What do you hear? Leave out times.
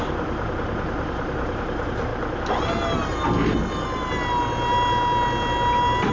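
A truck trailer's hydraulic lift gate cycling.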